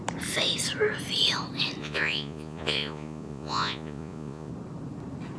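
A girl whispering a few words close to the microphone, with a few light clicks mixed in. The whispering stops about three and a half seconds in.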